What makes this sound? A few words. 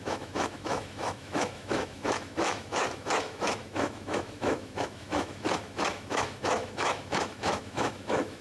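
grooming brush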